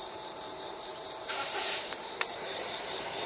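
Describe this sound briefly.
Night insects keep up a steady, unbroken high-pitched trill.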